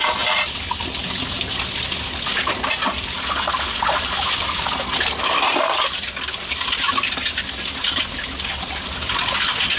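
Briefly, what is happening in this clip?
Tap water running into a stainless-steel sink while steel cutlery, tongs and plates are rinsed by hand, with frequent metallic clinks and clatters as the steel utensils knock together.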